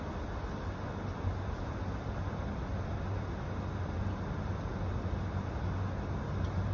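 Steady road and engine noise of a moving car, heard from inside the cabin: a low, even rumble with tyre hiss.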